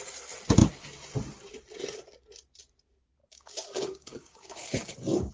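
Crinkling and rustling of fast-food packaging with a few light knocks as the food containers on the table are handled, in two spells with a short pause between.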